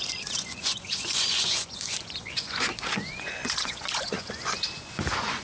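Knocks and water sloshing as a catfish is lifted out of a cooler by hand. A bird calls twice with short rising whistles.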